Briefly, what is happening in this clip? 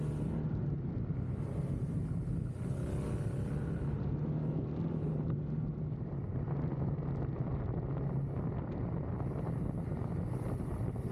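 Yamaha Ténéré 700's parallel-twin engine running hard on a gravel trail, its pitch rising and falling as the throttle is opened and closed through the corners, with wind rushing over the microphone.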